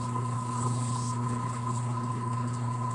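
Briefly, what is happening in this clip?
Wood lathe running steadily at its lowest speed setting: a constant low hum with a thin, steady whine above it.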